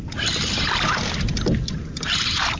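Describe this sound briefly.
Wind buffeting the microphone over water sloshing around a kayak, broken by several short rushing bursts of noise.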